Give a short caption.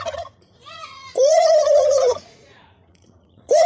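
Domestic turkey toms gobbling together.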